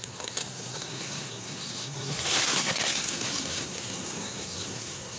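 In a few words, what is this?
leaves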